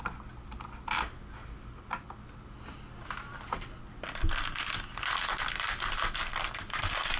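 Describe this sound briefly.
Trading-card rack pack box being torn open by hand and its plastic-wrapped packs handled, in irregular rips, crinkles and clicks.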